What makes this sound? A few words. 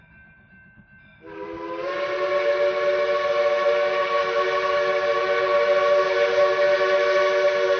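train whistle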